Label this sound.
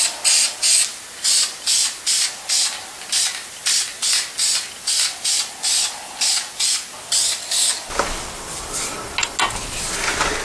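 wrench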